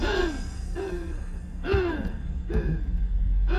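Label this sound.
gasping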